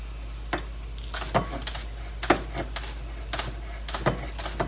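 Kitchen knife chopping scallions on a plastic cutting board: a string of sharp taps at an uneven pace, about two a second.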